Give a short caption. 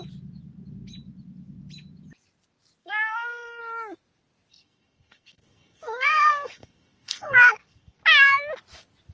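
Domestic cat meowing: a drawn-out meow, a few shorter quieter ones.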